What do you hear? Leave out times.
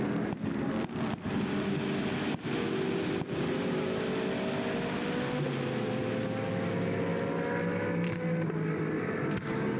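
GT race car engines screaming at high revs, several at once, their pitch climbing slowly as they accelerate. Firework bangs and crackles keep going over them throughout.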